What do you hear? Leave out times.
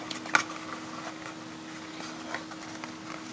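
A plastic toy-car packet being handled and torn open: scattered crinkles and sharp clicks.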